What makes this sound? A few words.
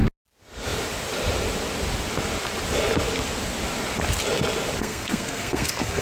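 footsteps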